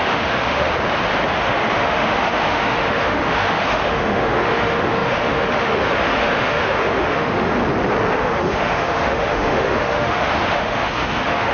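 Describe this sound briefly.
Steady rushing noise of airflow and propeller wash on the onboard camera microphone of a flying FPV drone, even in level throughout.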